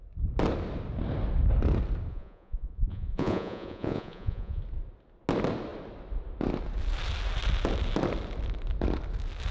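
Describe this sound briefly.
China Red 'Bulldozer' 115-shot fireworks cake firing.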